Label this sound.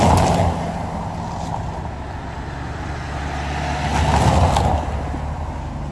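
car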